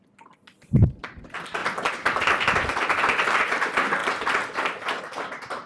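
Audience applauding: many hands clapping from about a second in, dying away near the end. A low thump about half a second in comes just before the applause.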